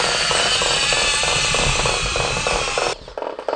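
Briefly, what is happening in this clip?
Small electric motors and gearboxes of radio-controlled scale construction machines working: a steady whir with a whine that rises and falls, over a dense, fast rattle of gears.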